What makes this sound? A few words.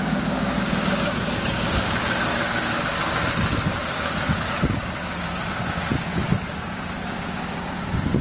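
truck engine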